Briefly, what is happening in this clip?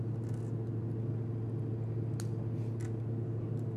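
Small Lego pieces clicking as they are pressed together by hand, about five sharp clicks spread out, over a steady low room hum.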